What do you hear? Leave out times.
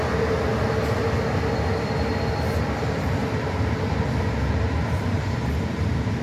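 Freight train rolling past.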